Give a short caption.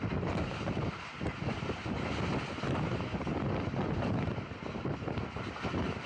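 Heavy wind buffeting a microphone held out of a moving passenger train, over the steady running rumble of the train on the track. The gusts rise and fall unevenly throughout.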